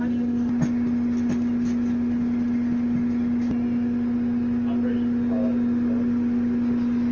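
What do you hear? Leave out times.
Loud steady hum from the machinery of a GO Transit bus, heard inside the bus while it sits at the stop.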